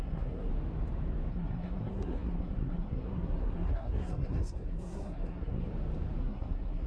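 Steady low rumble of a car at highway speed heard from inside the cabin: engine and tyre noise on the pavement.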